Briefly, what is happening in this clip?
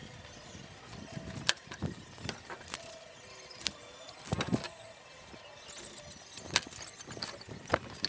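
Hand saw cutting through marine plywood in quick back-and-forth strokes.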